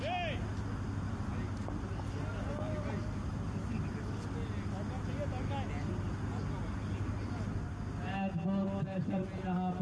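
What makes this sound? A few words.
hum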